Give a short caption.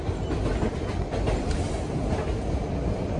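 MBTA subway train running, heard from inside the operator's cab: a steady rumble of wheels on rail with scattered clicks over the rail joints.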